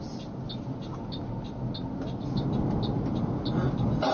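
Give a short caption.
Cabin sound of a Mercedes-Benz OH 2542 tri-axle coach on the move.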